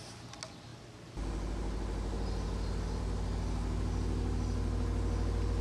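A single sharp click, then a steady low engine hum, like a motor idling, that starts suddenly about one and a half seconds in and grows slightly louder.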